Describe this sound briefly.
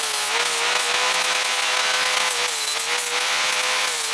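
Angle grinder running steadily, its disc grinding the edges off a steel plate: a steady whine over the rasp of the grinding, the pitch dipping slightly now and then.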